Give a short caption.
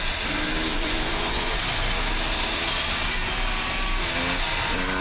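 Yamaha YZ two-stroke dirt bike engine under hard acceleration, its pitch climbing and dropping again and again as it revs up and shifts through the gears, with wind rushing over the microphone at speed.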